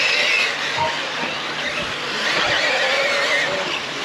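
Brushless electric motors of several off-road RC cars whining as they race, the pitch wavering up and down with throttle, over a constant hiss.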